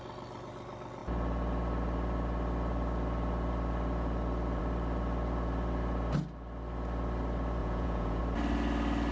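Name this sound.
tractor engine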